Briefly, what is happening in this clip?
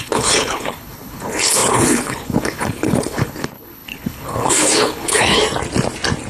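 Close, wet chewing, sucking and lip-smacking of raw trout sashimi bitten straight from a hand-held slab, with three louder smacking bursts.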